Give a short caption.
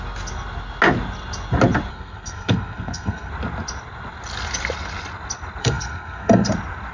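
Sample jars being handled on a truck tailgate: several sharp knocks and clunks as jars and lids are set down.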